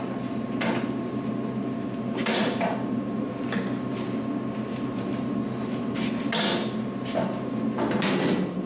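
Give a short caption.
Irregular sharp knocks and clanks of hand work on pipes and fittings.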